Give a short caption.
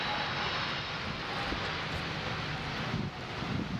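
Boeing 747-400 on landing approach with its four jet engines running, passing close by. A heavy rumble carries high engine whine tones that slowly fall in pitch as it goes past.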